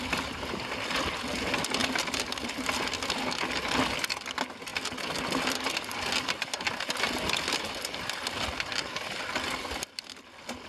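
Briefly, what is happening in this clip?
Mountain bike rattling and clattering over a rough, rocky dirt singletrack, with tyres crunching on gravel and the frame and components shaking in a dense, continuous stream of small knocks.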